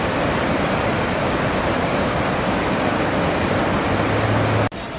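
Steady rushing of river water. Near the end it cuts off abruptly to a quieter flow of water.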